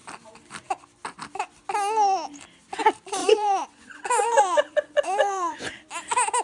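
Baby laughing and babbling while being tickled: a run of short, high-pitched squeals and giggles that rise and fall in pitch, with brief pauses between them.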